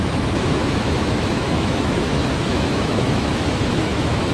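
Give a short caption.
Steady rush of a small waterfall pouring over rocks into a stream.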